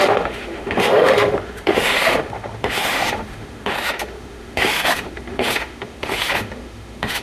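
Kitchen knife scraping chopped celery and onion across a plastic cutting board into a slow cooker: a series of short, raspy strokes at an uneven pace, about one a second.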